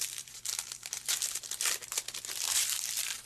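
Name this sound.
card pack wrapper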